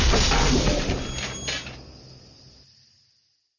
Droid falls over (messy)
My goal with learning sound is creating immersive soundscapes and imaginative moments. I want to create fantastic art, and I can’t reach the peak of my imagination without help. Big thanks to this community!
Also, go check out the profiles of the creators who made and recorded the elements of this sound: